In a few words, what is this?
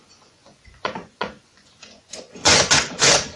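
mechanical calculator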